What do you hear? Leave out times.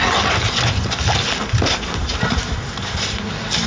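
Sheets of paper and book pages being leafed through and shuffled, with irregular rustles and short scrapes and clicks.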